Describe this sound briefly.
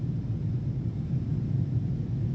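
Cabin noise of a Boeing 777-200ER on descent: a loud, steady low rumble of engines and airflow heard from a window seat by the wing.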